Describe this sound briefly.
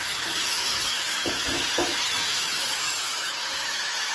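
Electric angle grinder running steadily, its disc grinding a small steel part with an even, high hiss.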